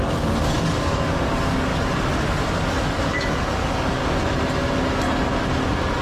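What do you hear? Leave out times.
Concrete mixer truck's diesel engine running steadily, with an even wash of noise over it.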